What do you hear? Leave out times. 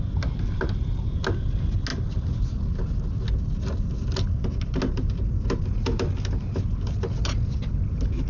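Screwdriver and fingers working inside a residential circuit breaker panel: scattered metallic clicks, ticks and scrapes as a breaker's wire terminal screw is loosened and its wires handled, over a steady low rumble.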